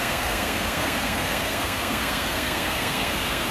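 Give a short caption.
Water rushing over a low concrete weir on a shallow river: a steady, even rush of white water.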